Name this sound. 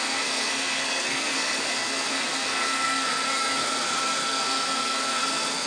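CNC lathe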